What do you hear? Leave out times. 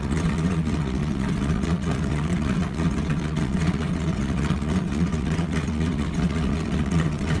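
Vehicle engine idling steadily with a low, even hum.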